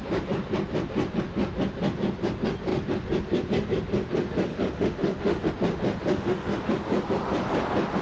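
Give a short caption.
New Zealand Railways Ab class 4-6-2 steam locomotive working hard.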